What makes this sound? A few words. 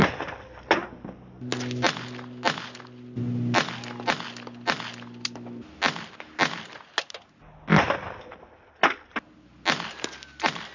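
pistol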